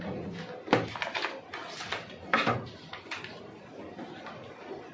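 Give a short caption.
Die-cut paper being handled on the bed of a manual die-cutting press: the sheet rustles as it is lifted and the cut circles are peeled out.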